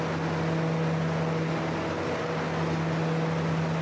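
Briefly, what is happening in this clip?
Bombardier ALP-45DP dual-mode locomotive idling in diesel mode, its diesel engine and cooling fans making a steady, loud hum over a noisy rush of air. This unit's diesel cooling fans are unusually noisy.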